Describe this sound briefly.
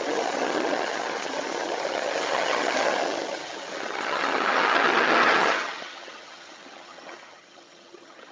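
Surf washing onto a beach, a rushing sound that swells and fades in about five slow surges.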